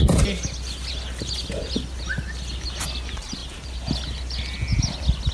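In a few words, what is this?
horse hooves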